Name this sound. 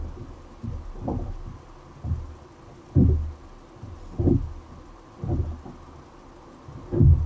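water on kayak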